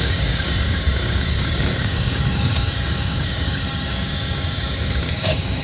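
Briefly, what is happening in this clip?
Car engine and road noise heard from inside the cabin while driving, a steady low rumble.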